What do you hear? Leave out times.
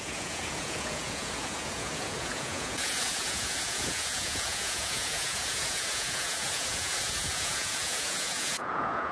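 Steady rush of water running over rocks in a jungle stream and waterfall. It changes abruptly in loudness and tone several times.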